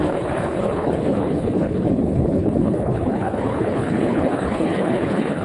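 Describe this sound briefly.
Loud, steady wind rushing over an action camera's microphone in flight under a tandem paraglider.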